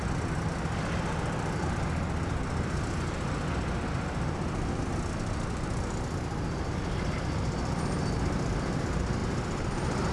one minute for this corner: Titova cesta